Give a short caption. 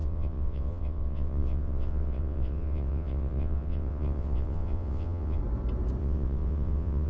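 Volvo semi truck's diesel engine and road noise while driving at a steady pace, a constant low drone.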